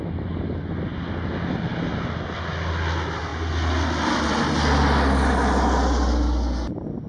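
Lockheed EC-130H Compass Call passing low overhead, the steady drone of its four Allison T56 turboprop engines and propellers growing louder as it nears. Near the end the sound cuts off abruptly to a quieter rumble.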